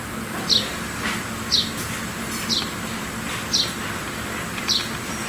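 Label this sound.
bird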